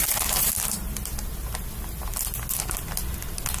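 Clear plastic sticker packaging crinkling as it is handled, loudest in the first second, then quieter with a few scattered crinkles later on.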